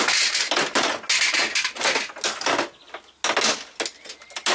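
Plastic scanner lid and hinge of an Epson all-in-one printer being wrenched back and forth by hand: a quick run of loud cracks, creaks and snaps of stressed and breaking plastic, with a short pause a little past the middle.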